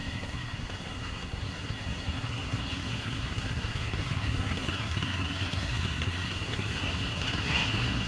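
ATV engine running steadily at low speed while riding down a gravel trail, a low, even engine sound throughout.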